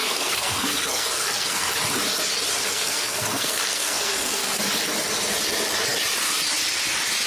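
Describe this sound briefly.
Steady rushing hiss of a model train's wheels rolling along the rails, picked up close by a camera riding on a wagon.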